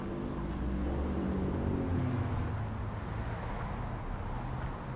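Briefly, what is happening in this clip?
A motor vehicle driving past.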